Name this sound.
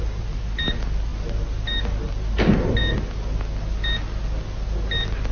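heart monitor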